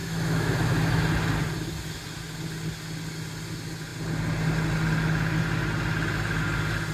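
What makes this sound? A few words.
tractor engine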